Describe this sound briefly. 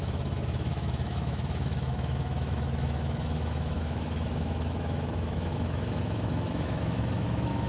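Road traffic from trucks and cars in a queue of congested traffic: a steady low engine rumble.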